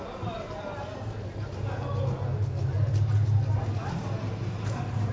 Rue de la République, Saint-Denis, France - Outside La Poste, Rue de la République
This recording is one of a series of recording, mapping the changing soundscape around St Denis (Recorded with the on-board microphones of a Tascam DR-40).